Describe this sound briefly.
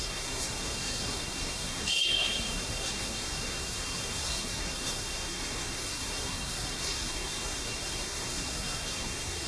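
Steady hiss and room noise from an open microphone.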